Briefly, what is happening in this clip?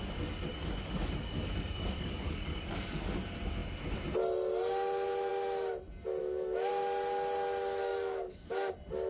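Cab of V&T #29, a 1916 Baldwin steam locomotive, under way: a rumble with steam hiss and rail clatter.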